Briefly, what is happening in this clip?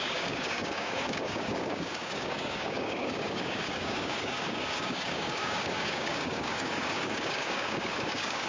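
Steady traffic and road noise heard from aboard an engine-driven cycle rickshaw: motor and tyre noise from the rickshaw and passing vehicles, with wind on the microphone.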